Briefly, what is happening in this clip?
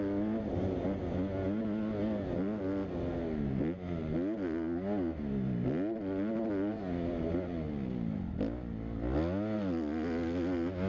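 Dirt bike engine revving hard on a motocross track, its pitch climbing and dropping again and again as the throttle is opened and shut.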